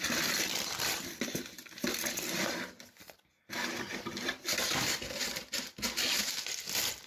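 A LEGO set's cardboard box and packaging being opened and unpacked by hand: irregular crinkling, rustling and tearing, with a brief total break about three seconds in.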